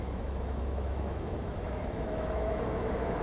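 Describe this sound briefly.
Street traffic noise.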